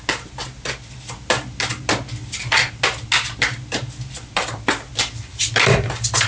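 Tarot deck being hand-shuffled overhand: soft card snaps and slaps about three a second as packets of cards drop from hand to hand, with one louder snap about five and a half seconds in.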